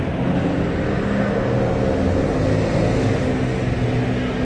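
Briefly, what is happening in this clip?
City street traffic.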